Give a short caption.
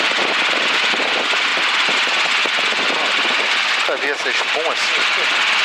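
Helicopter in cruise flight heard from inside the cockpit: a loud, steady drone of engine, rotor and airflow that holds level without a break.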